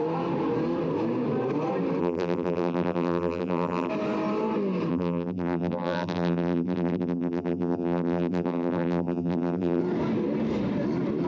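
Several banger-racing car engines running and revving together as the cars roll round the track, their pitches rising and falling over one another.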